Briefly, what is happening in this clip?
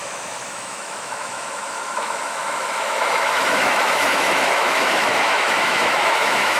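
Keikyu electric commuter trains passing close by, a steady loud rolling of steel wheels on the rails.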